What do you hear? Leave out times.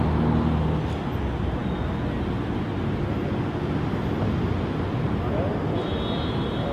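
Road traffic on a city street.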